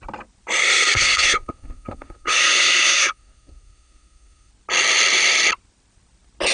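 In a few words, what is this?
barn owl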